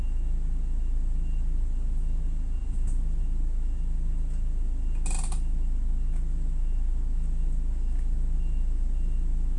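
LPG engine of a Toyota Coaster minibus running at idle, a steady low rumble heard from inside the cabin, with a sharp click about halfway through and another near the end.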